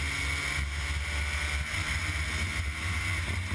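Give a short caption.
Racing go-kart engine heard from onboard the kart, running hard at full throttle, its revs climbing along the straights and falling away into the corners, over and over.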